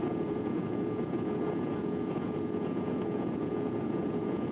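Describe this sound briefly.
Steady in-cabin noise of an Airbus A320 on approach: an even rumble of engines and airflow, with a few faint steady whines above it.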